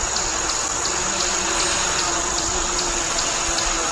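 Steady high insect chirring with short regular ticks about two and a half a second, over a faint steady hum from a DJI Mavic Pro quadcopter hovering overhead on low-noise propellers.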